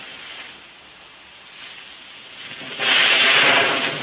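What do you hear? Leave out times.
PS5 Shark firecracker (a 7 g Polenböller): its lit fuse sputters faintly.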